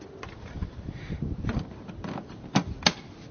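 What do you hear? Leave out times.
Plastic clicks and snaps as a plastic cowl cover panel in a car's engine bay is handled and its clips are pushed home, with duller handling knocks in between.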